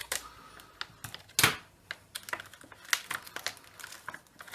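Clear plastic blister packaging being opened and handled, the trading cards inside pulled out: irregular crackles and clicks of stiff plastic, with one louder snap about one and a half seconds in.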